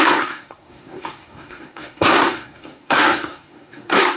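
Blister-packed Mini-Z spare tyre sets tossed onto a pile of other packets, one after another: four sharp plastic landings, each fading over about half a second. The first lands right away and the other three come about a second apart near the end.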